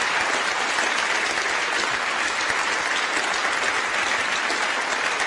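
A packed theatre audience applauding steadily, a dense, even clapping that keeps up without a break.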